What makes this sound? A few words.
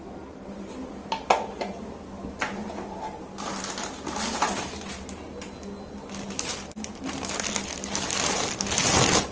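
plastic bag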